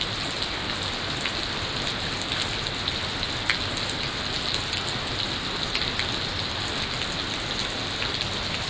青蛙ㄚ 婆的家, Puli Township - Rainy Day
Early morning, Rainy Day
30 April 2015, ~05:00